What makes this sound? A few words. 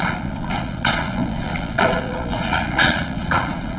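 footsteps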